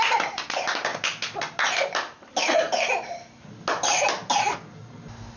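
Short, breathy vocal bursts from a person, coming quickly one after another for about two seconds, then in two shorter runs, stopping about four and a half seconds in.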